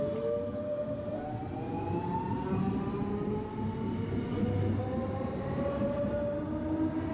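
DB Class 425 electric multiple unit accelerating away from a standstill. Its traction converters give the class's well-known starting sound: a series of rising electric whines, each new one starting lower as the last tops out, over the rumble of the wheels on the rails.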